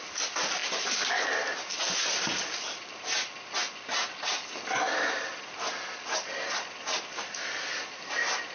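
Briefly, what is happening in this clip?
A fox pelt being pulled and peeled by hand off a hanging carcass.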